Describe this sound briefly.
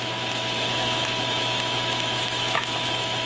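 Charcoal pouring from a bag into a steel forge pan, a steady rustling noise.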